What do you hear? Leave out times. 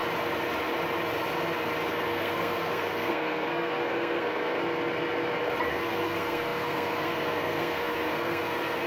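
Ryobi RBDS4601G 380-watt belt and disc sander running steadily with a constant hum.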